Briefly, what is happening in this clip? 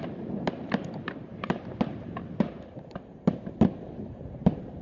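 Aerial firework shells bursting one after another: sharp bangs at irregular intervals, several in quick succession at times, over a continuous low rumble of reports.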